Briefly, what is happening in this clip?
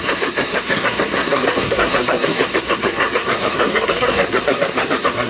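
Steam train running: a steady hiss with a fast, even beat.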